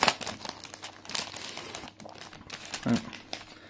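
Clear plastic kit packet crinkling as it is opened and the paper contents are pulled out, loudest in the first two seconds, then fainter rustling.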